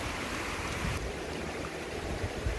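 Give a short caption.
Steady rushing of a stream.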